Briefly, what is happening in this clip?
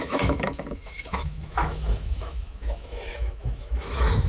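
Bigjigs Rail wooden long curved track pieces being handled and stacked: irregular sharp clacks of wood on wood, with rubbing and sliding against the tabletop in between.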